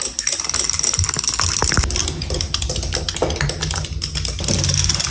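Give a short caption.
Shallow bathwater in a tub splashing and trickling as a cat is washed with gloved hands, with scattered small knocks and clicks.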